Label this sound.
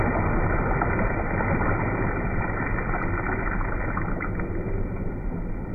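water splashing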